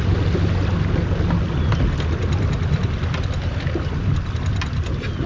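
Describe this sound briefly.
A boat's outboard engine idling: a low, steady rumble, with scattered light taps and knocks on top.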